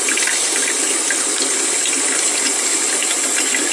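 Kitchen tap running steadily into a stainless steel sink, the stream of water splashing on the steel.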